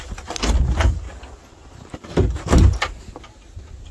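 Plywood shed door being handled, with a few low knocks and thuds. The loudest pair comes about two and a half seconds in.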